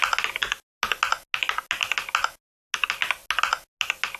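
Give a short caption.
Typing on a mechanical keyboard: quick runs of key clicks broken by short pauses.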